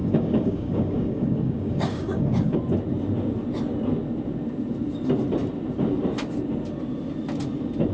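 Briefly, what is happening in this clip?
Cabin running noise of a JR Kyushu 787 series electric express train, heard from a passenger seat: a steady low rumble of wheels on rail with scattered clicks and knocks from rail joints.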